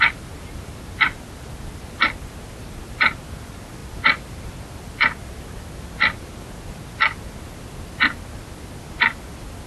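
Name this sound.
clock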